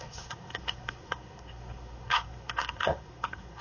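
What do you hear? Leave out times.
Plastic Rubik's Cube layers being turned by hand: irregular sharp clicks and clacks as the faces snap round.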